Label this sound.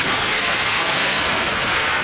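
wind noise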